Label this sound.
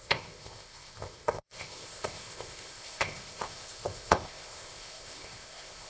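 frying onions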